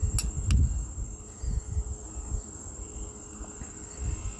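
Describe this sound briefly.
Wind gusting on the microphone as a low rumble, under a steady high-pitched chirring of crickets.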